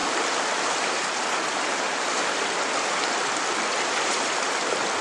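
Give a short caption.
River rapids.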